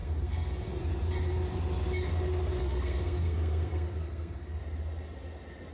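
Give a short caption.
Amtrak passenger train passing at close range with a heavy low rumble.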